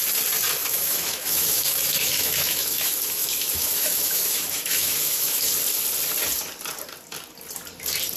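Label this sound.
shower head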